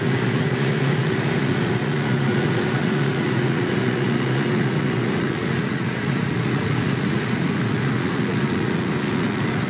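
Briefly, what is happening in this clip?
A single-engine floatplane's piston engine and propeller running steadily, heard from inside the cockpit. The engine note shifts in pitch a few times.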